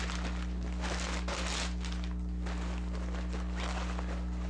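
Rustling of a silk bag being pulled out and handled, in short bursts, the loudest about a second in and another near the end, over a steady low hum.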